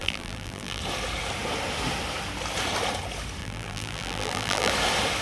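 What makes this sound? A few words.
waves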